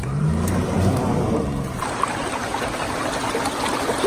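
A utility vehicle's engine running with a slowly changing pitch for the first couple of seconds, then water rushing steadily through a breach in a beaver dam.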